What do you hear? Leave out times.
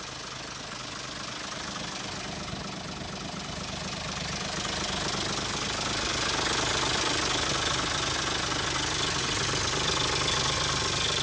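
Hino Ranger truck's diesel engine idling steadily.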